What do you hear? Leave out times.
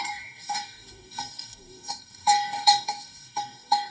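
Sheep's neck bells (cencerros) clanking irregularly as the sheep move and graze, each strike ringing on briefly.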